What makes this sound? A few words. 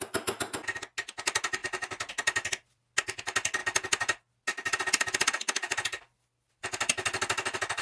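hammer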